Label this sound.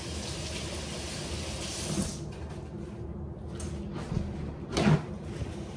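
faucet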